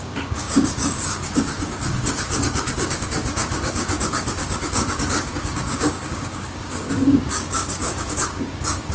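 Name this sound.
paintbrush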